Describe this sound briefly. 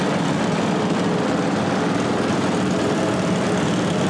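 Small garden tractor engines running as a line of the tractors drives past one after another, several engine notes overlapping in a steady hum.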